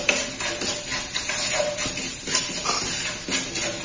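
Wooden spatula stirring and scraping whole spices and asafoetida in hot oil in a nonstick frying pan, with a run of quick clicks and knocks against the pan and a few short squeaks.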